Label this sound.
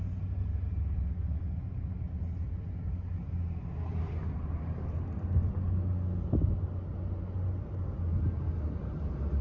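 car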